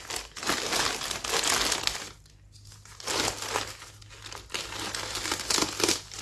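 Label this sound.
packaging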